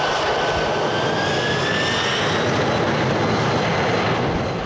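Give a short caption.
Airliner jet engines running.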